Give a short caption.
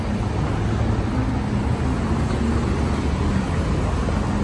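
Steady low rumble of city traffic, cars running along a busy downtown road, with a faint engine hum.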